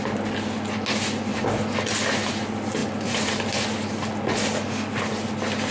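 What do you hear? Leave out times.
Hands kneading and squeezing a crumbly broccoli and chickpea-flour dough in a bowl: soft, irregular rustles and small knocks against the bowl, over a steady low hum.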